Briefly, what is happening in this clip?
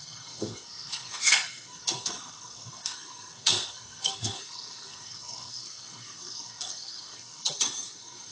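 Kitchen clatter.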